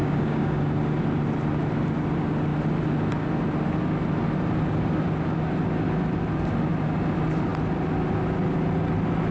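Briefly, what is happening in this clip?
A car's engine and road noise heard from inside the cabin while it drives at a steady pace. The engine note holds one even pitch throughout.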